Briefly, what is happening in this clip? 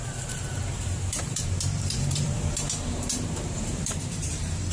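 Scattered sharp taps and clicks with a few brief high chirps, over a steady low rumble.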